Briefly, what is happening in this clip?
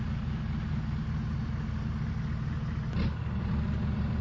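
Off-road 4x4's engine running steadily at low revs, a low drone.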